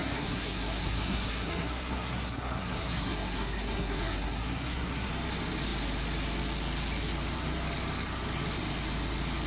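A heavy engine running steadily at a constant speed, with no revving.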